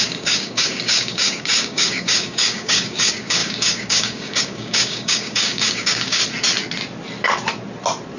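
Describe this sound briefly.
Aerosol can of clear matte acrylic spray being shaken.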